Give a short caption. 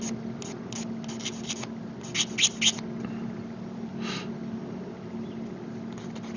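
Plastic model kit parts being worked by hand: short bouts of scratching and rubbing on plastic.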